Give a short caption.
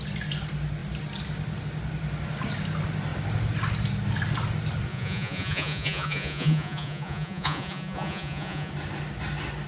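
Bathwater sloshing and dripping as a person lying in a filled tub shifts about.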